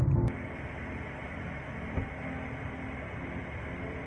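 Low road rumble inside a moving car for the first half-second, then a sudden cut to a quieter, steady hiss with faint steady tones, broken by a single short knock about two seconds in.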